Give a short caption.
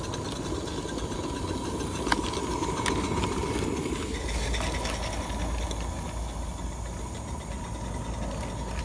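Scratch-built 3.5-inch gauge live steam locomotive hissing steam as it runs on its first steam-up, its cylinders still cold.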